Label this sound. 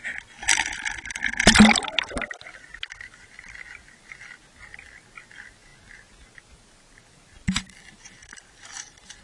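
splash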